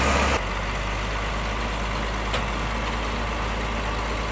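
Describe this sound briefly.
Heavy Hyundai six-cylinder truck's diesel engine running steadily with a loud low drone.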